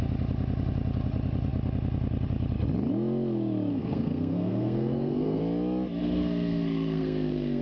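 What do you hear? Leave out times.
Yamaha R1's crossplane inline-four through a Yoshimura R-77 exhaust.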